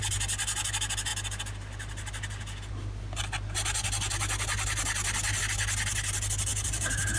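Pencil scratching on paper in quick, even back-and-forth shading strokes, several a second, laying down a dark shade. The strokes stop for about two seconds a little way in, then resume.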